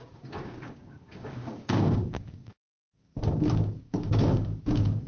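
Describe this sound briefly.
Heavy thuds and banging against a closed wooden door, in a string of loud bursts.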